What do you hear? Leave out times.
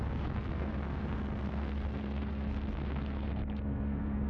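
Motorcycle engine running at a steady cruising speed.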